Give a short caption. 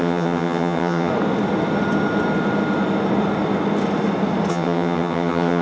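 Steady cabin drone of an Airbus airliner in flight on approach: engine and airflow noise with faint steady whines on top.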